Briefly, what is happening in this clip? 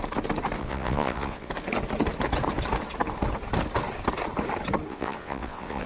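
Commencal Meta enduro mountain bike ridden down a rough trail: tyres rolling over dirt and rocks.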